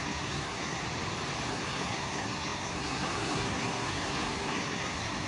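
Steady rushing noise of small waves washing on a sandy beach, mixed with wind buffeting the microphone.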